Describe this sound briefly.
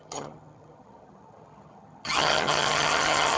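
Cordless drill driving screws into a wooden header to fasten box-rail mounting brackets.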